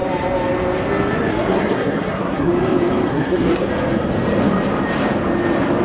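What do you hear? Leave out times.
Airbus A320-214 jet airliner on final approach, its CFM56 turbofans giving a steady rushing roar with a faint whine that falls slowly in pitch.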